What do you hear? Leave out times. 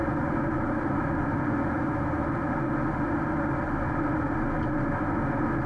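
Steady in-cabin road and engine noise of a Porsche Cayenne S driving at speed on a snow-covered highway.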